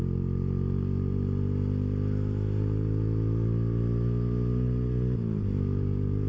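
Motorcycle engine heard from the rider's seat, running under way. Its note climbs slowly, then drops sharply about five seconds in and holds steady after that.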